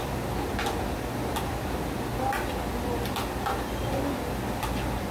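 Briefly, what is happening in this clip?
Metal spoon clinking and scraping against a plate while eating: about a dozen sharp, irregular clicks.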